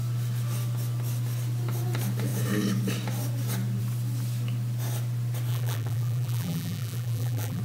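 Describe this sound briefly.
Graphite pencil scratching across drawing paper in short repeated strokes as a figure is sketched, over a steady low hum.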